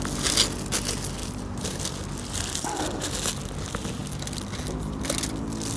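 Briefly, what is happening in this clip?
A plastic turkey cooking bag crinkling and rustling as it is handled while thermometer probes are pushed into the bird, with scattered small clicks.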